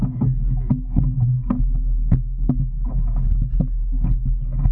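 Motorboat engine idling with a steady low hum, under frequent irregular knocks and splashes as people clamber off an inflatable tube onto the boat's swim platform.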